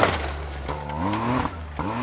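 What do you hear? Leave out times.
Can-Am side-by-side UTV engine revving hard from a standing start.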